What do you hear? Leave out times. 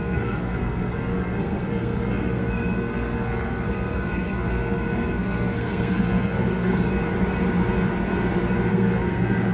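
Passenger cars of a BNSF office car special train rolling slowly past while backing up.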